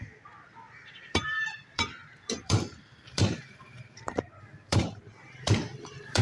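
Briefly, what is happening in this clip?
Butcher's cleaver chopping into a skinned water buffalo head on a wooden block.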